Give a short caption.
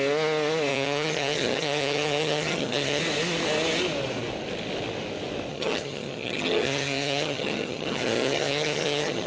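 Two-stroke enduro dirt bike at full throttle, revving up and falling back again and again as the rider accelerates, shifts and brakes along the trail. Wind rushes across the microphone.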